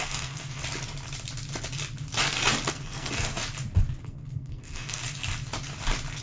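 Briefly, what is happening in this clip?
Foil trading-card pack wrappers crinkling and tearing as Panini Prizm Breakaway packs are ripped open by hand, in repeated rustling strokes. Occasional soft knocks come from cards and packs handled on the table.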